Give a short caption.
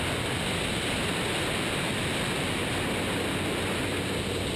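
Citabria 7ECA's four-cylinder engine and propeller running steadily in flight, under heavy wind rush on the wing-mounted camera.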